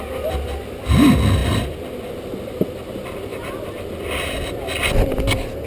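Wooden beehive parts being handled, with a sharp knock about two and a half seconds in, over a low steady hum of honeybees around the open hive.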